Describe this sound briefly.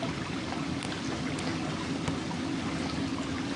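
Steady rush of a flowing stream, with a few faint sharp clicks scattered through it.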